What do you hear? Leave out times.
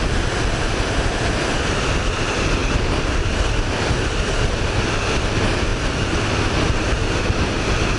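Loud, steady rush of airflow and wind buffeting on the onboard camera of a radio-controlled glider in flight.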